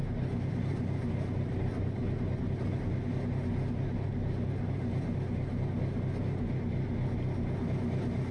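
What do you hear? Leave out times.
Kawasaki Teryx4 UTV's V-twin engine running steadily while the machine is driven along at an even speed.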